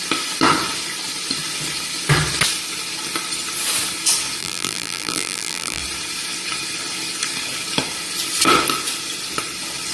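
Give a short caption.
Pork sizzling as it fries in a lidded non-stick pan.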